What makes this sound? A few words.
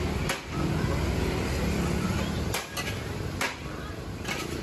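wok spatula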